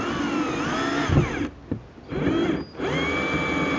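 Electric drill driving a screw through a small metal corner bracket into a wooden batten, run in three goes: a first run whose pitch rises and falls with the trigger, a short burst, then a longer steady run.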